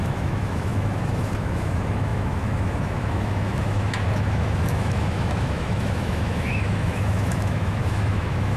Wasted Sound from the head of the KNSM.
Noord-Holland, Nederland, 4 December, ~13:00